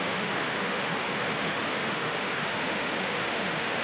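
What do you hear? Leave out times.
Waterfall plunging onto rocks into a white-water mountain stream: a steady, unbroken rush of falling and churning water.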